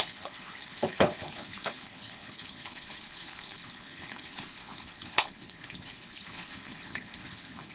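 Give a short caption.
Hash browns, onions and sliced sausage sizzling in a non-stick frying pan on a wood stove: a steady sizzle, with sharp clicks and scrapes now and then from a fork stirring against the pan.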